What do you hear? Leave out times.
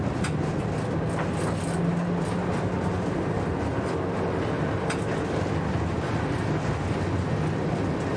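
Tram running along street track, heard from inside the driver's cab: a steady rumble of wheels and running gear, with scattered short clicks and knocks.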